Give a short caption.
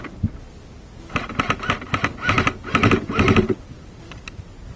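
Airsoft gun firing short bursts of rapid clicking shots.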